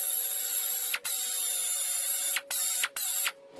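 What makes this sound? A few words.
die grinder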